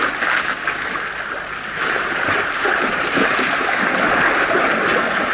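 Young African elephants splashing and churning the water in a shallow waterhole, a continuous splashing that grows louder about one and a half seconds in.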